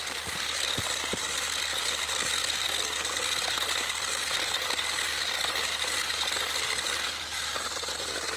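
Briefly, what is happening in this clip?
Battery-powered RC drift stunt motorcycle's small electric motor and plastic gearing whirring steadily as its wheels spin on concrete.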